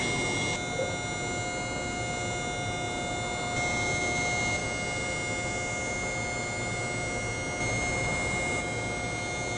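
Steady electrical hum with several thin, high whining tones from parked electric trains standing powered up. The higher tones grow briefly louder for about a second, twice.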